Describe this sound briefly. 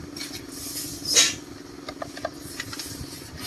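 Steady low mechanical hum with scattered metal clinks and knocks from small engine parts being handled.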